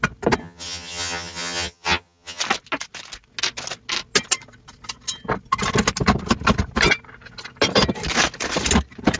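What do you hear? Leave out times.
Metal hardware clinking and rattling as a steel ceiling TV-mount bracket is put together by hand: bolts, nuts and washers handled and fitted to the plates and tube, with many scattered sharp clicks and a few longer stretches of denser rattling. The audio is sped up to double speed.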